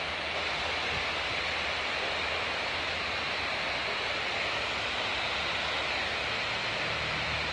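Water pouring over a low weir into a churning pool below: a steady, unbroken rush.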